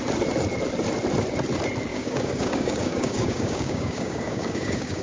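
Wind buffeting the microphone of a mobile phone carried aloft on a kite: a steady, fluttering rumble, with a faint thin whistle held through the middle of it.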